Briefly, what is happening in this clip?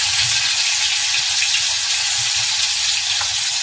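Floured, egg-coated capelin shallow-frying in hot oil in a small pan.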